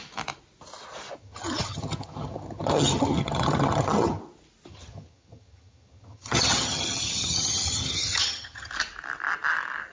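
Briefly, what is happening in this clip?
Slime squeezed out of balloons into a bowl of slime: on and off wet squelching and crackling, loudest in two long stretches.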